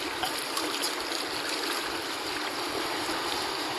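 Fast river water rushing through a rapid, a steady even wash with no breaks.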